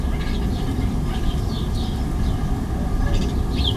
Luttons, UK - distant combine harvesters ... distant thunderstorm ...
distant combine harvesters ... distant thunderstorm ... lavalier mics in a half filled mop bucket ... bird calls from ... house sparrow ... collared dove ... flock of starlings arrive in an adjacent hedge at the end ...